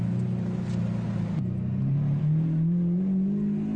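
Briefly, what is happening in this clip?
Lamborghini Aventador Roadster's V12 engine running loudly at low revs in slow traffic.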